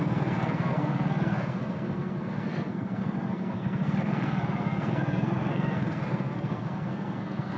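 A 125cc single-cylinder motorcycle engine running steadily as the bike rolls along at low speed.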